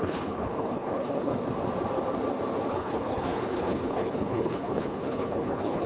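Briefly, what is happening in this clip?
Open trolley train running steadily along the track, a continuous rumble of wheels on the rails.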